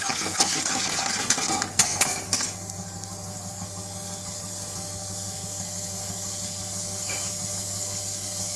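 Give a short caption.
Chicken tikka pieces and onion sizzling in a black iron skillet, with a metal spoon scraping and clinking against the pan in spells of stirring.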